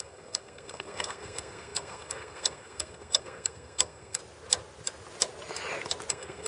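Footsteps on a paved driveway: a quick, even series of sharp, gritty steps, about three a second.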